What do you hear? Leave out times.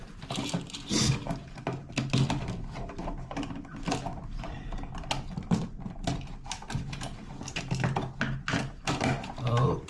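Clicks, knocks and rattles of hand work on a GFCI receptacle: wires being moved on its terminal screws and the device handled in its metal wall box.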